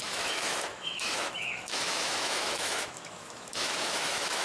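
Water spraying from a hose onto a waxed car hood, coming on and off in several bursts of about a second each with short pauses between.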